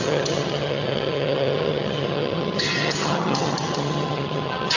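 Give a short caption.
A few sharp knocks in irregular clusters, over a steady background din.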